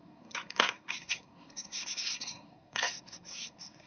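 A metal fork cutting into soft biscuits on a paper plate, tapping and scraping the plate. There are three sharp clicks, at the start, a bit under a second in and about three seconds in, with a short scrape between them.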